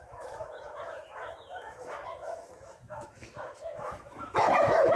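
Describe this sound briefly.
A dog whining on and off.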